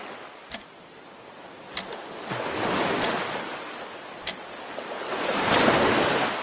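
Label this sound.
ocean waves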